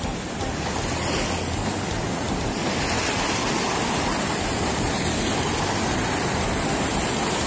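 Sea surf washing onto a sandy shore: a steady rushing noise that grows a little fuller about two and a half seconds in.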